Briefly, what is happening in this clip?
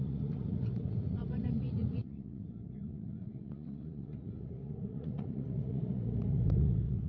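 A vehicle engine running steadily as it travels along a road, its sound swelling and easing with speed.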